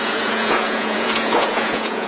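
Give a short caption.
Engine assembly-line machinery.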